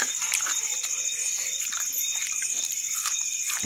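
Eating sounds: chewing and a few short clicks as a hand mixes rice and curry on a steel plate, over a steady high-pitched hiss.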